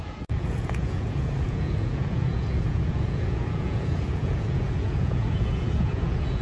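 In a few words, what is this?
road traffic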